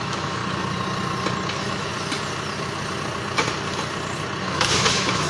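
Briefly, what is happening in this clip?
John Deere 6115M tractor engine running steadily while it powers the timber trailer's hydraulic crane loading logs. A steady whine sits over the engine, with a handful of short knocks and clunks as the crane and logs are handled.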